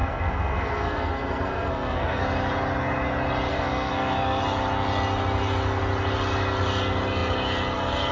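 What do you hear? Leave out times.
Paramotor (powered paraglider) engine and propeller droning overhead as a steady, many-toned hum.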